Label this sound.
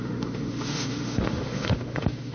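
phone handling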